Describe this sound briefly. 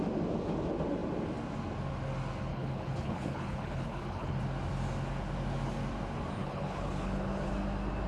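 A tram riding along its rails, heard from on board: a steady loud rumble of steel wheels on track with a low hum from the running gear.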